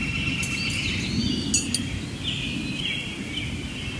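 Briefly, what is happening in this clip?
Outdoor ambience of many birds chirping continuously over a low steady rumble.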